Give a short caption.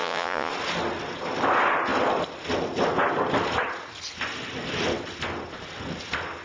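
Thin sheet-metal absorber plate being slid and flexed into place beneath copper tubing on foil-faced insulation board: irregular scraping and wobbling of the sheet, with knocks.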